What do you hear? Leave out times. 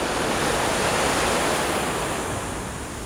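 Surf washing up a sandy beach.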